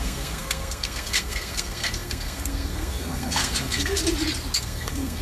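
A kitchen knife cutting a small green fruit held in the hand, giving light, scattered ticks and clicks. A dove coos low in the background.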